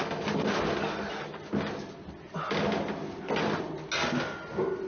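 A series of knocks and bumps, about five in five seconds, as things are handled and shifted while someone rummages for a drink; a short thin ringing tone comes in near the end.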